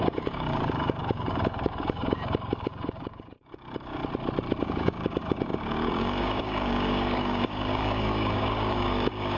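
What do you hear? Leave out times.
Beta trials motorcycle engine, onboard.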